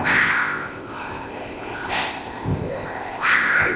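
A crow cawing three times, in harsh calls near the start, in the middle and near the end.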